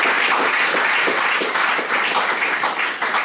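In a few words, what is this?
applause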